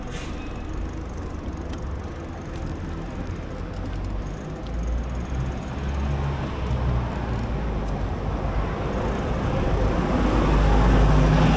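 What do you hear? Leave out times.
Street ambience heard from a moving bicycle.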